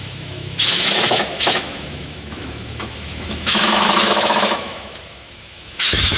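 Pneumatic impact wrench rattling in four short bursts as it runs bolts on the underside of a car on a lift, with quieter workshop noise between the bursts.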